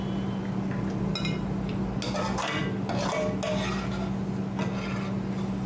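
Sliced onions frying in hot oil sizzle while a steel mesh skimmer scrapes and clinks against the metal pot, lifting the browned onions out; the clinks come in a cluster from about a second and a half to three and a half seconds in.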